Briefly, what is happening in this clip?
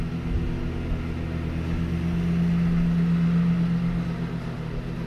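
A steady low electrical-sounding hum that swells and fades slightly.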